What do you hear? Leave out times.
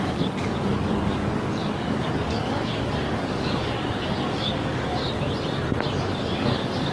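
Outdoor ambience: many short bird chirps over a steady background noise, with a few sharp clicks.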